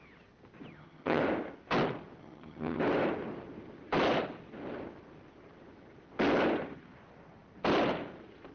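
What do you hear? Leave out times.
Repeated rifle fire.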